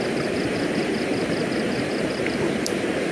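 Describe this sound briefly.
River water flowing steadily, with a high, rapid chirping that comes and goes in long stretches. Five short sharp clicks stand out.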